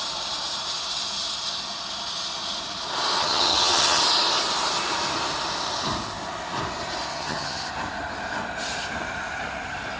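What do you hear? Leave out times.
LNER A4 Pacific steam locomotive 60009 Union of South Africa moving off with its cylinder drain cocks open, hissing steadily.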